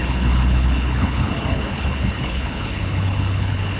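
Steam locomotive moving slowly tender-first: a steady low rumble with a thin, steady high whine above it.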